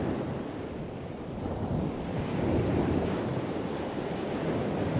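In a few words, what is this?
ocean waves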